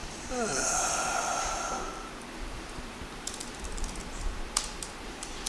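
Laptop keyboard keystrokes as a terminal command is typed: a run of quick, separate clicks in the second half. Before them, about half a second in, comes a short breathy sound with a falling pitch, like a sigh.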